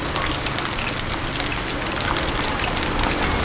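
Chicken pieces deep-frying in a wok of hot oil: a steady crackling sizzle with many small pops.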